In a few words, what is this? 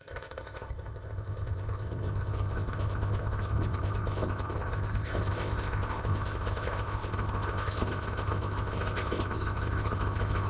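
outboard motor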